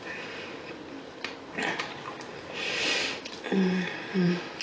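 Close-up eating sounds: a fork clicks sharply against a takeout container about two seconds in, then a soft breath, then two short 'mm' hums near the end.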